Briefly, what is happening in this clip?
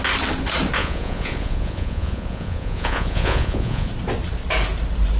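A quick run of sharp metal clicks and rattles from hands working on a road bike in a repair stand, thinning out to a few single clicks later on.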